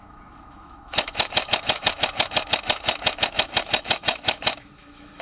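Tokyo Marui P90 High Cycle airsoft electric gun firing two full-auto bursts, a rapid, even rattle of the gearbox cycling. The first burst starts about a second in and lasts about three and a half seconds; the second, about a second long, comes near the end.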